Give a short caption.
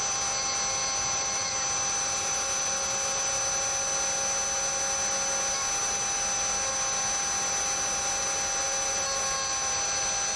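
Dremel rotary tool in a drill-press stand running at high speed with a steady high whine.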